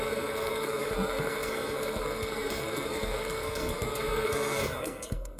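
Seadoo Aqua Ranger sea scooter's electric motor and propeller running underwater with a steady whine. About five seconds in, the pitch falls and the sound breaks up as the motor slows, its battery running low.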